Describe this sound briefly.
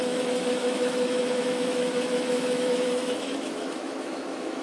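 Metal lathe running under power feed with a steady whine, a left-hand tool turning the outside of a metal tube held in a tailstock chuck.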